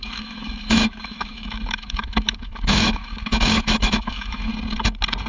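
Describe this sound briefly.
Hot-air balloon burner fired in short, irregular blasts over a steady low hum.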